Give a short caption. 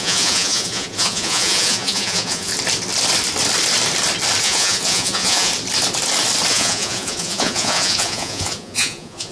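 Clear plastic bag of Lego Duplo pieces crinkling and crackling as small hands squeeze and pull at it to get it open, with a dense run of small clicks.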